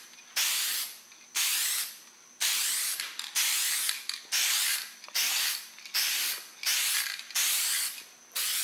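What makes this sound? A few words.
spray can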